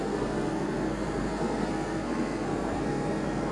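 Steady ventilation hum with a low underlying drone, unchanging throughout.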